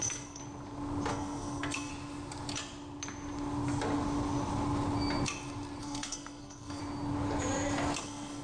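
Semi-automatic round-bottle labeling machine running: a steady hum, with clicks and knocks as bottles are loaded and the pressing arm is worked. Twice a labeling run swells for a second or two and ends sharply with a click.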